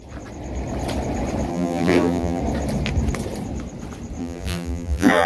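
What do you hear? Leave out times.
Insects trilling steadily at a high pitch through most of it, under the shuffling and bumping of someone walking about.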